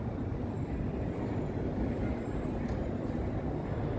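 Steady low background rumble of road traffic, with no distinct event standing out.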